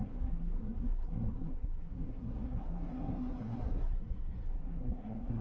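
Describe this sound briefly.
Diesel engine of a tracked excavator running steadily under working load, its pitch dipping briefly several times.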